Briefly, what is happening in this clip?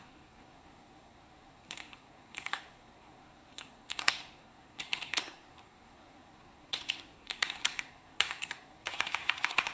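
Typing on a computer keyboard.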